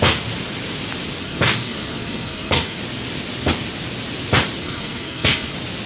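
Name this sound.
doll mechanism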